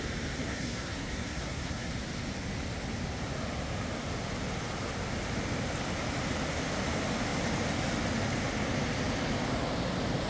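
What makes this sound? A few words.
creek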